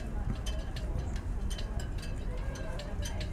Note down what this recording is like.
Brighton Beach Dinghys, breezy day on Brighton Beach.